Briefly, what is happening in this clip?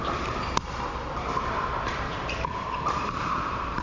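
Pickleball paddles hitting a plastic ball in a rally: a string of sharp pops.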